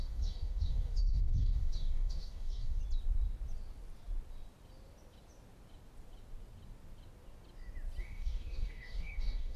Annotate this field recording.
Walking though dry grass to listen to the birds and the stillness of a sunny June day, with a light breeze during Lockdown in Norfolk in the UK. Recording made by sound artist Ali Houiellebecq.